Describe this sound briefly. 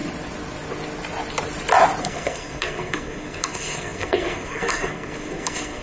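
Light plastic clicks and knocks from a mixer grinder's plastic motor base being handled and turned over by hand.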